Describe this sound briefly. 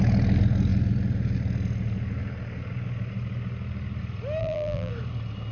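Dodge Ram pickup's 6.7 L Cummins turbo-diesel six running under load as the truck spins its tyres in snow.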